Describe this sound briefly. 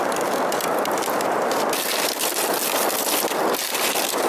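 Split bamboo strips rustling, scraping and clicking against each other as a basket is woven by hand, with many irregular crackles.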